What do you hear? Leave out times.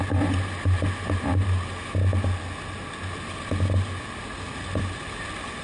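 Low rumble of city street traffic that swells and fades.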